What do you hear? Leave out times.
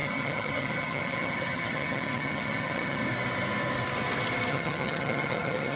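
Radial arm drill running with its twist bit cutting through 3/4-inch T1 steel plate: a steady whine with a grinding cut that holds at an even level.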